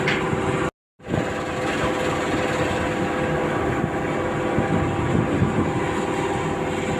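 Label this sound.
excavator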